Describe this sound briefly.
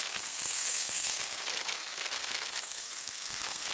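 A steady hiss with many quick crackling clicks all through, and a few faint, brief chirping tones.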